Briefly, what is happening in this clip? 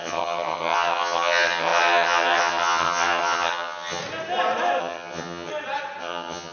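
A handball bouncing repeatedly on an indoor court floor, with voices calling throughout, echoing in a large sports hall.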